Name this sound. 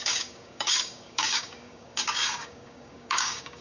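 stirring in wok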